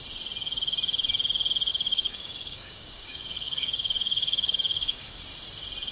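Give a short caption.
Insects chirping.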